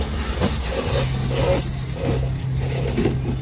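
Small RC rock crawler with a brushed 540 electric motor creeping over rock at low throttle. From about a second in, a steady low motor whine runs until near the end, with light scrapes and clicks of the tyres and chassis on stone.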